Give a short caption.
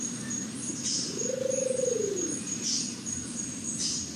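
Scaly-naped pigeon cooing.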